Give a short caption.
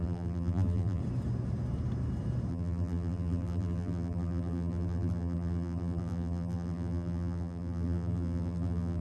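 Cabin noise of an Embraer ERJ-145 taking off.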